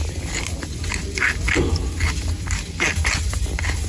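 Seasoning grinder crunching salt over a pot of mashed potatoes in two short spells of twists, about a second in and again about three seconds in.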